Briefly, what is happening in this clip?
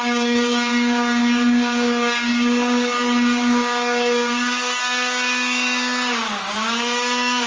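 Electric hand sander running with a steady hum as it sands an oil-paint-and-gesso canvas.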